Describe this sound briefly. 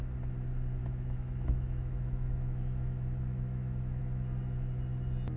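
A loud, steady low hum with several steady tones above it, like an electrical or machine drone, broken by a few sharp clicks.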